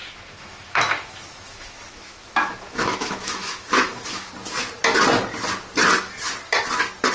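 A wooden spatula scraping and stirring fried shallots and spice powders around a metal pot, with a single knock about half a second in, then quick repeated scraping strokes, two to three a second, from about two and a half seconds in.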